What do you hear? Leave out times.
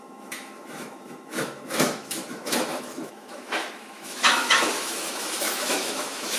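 Metal parts being handled: scattered knocks and clicks.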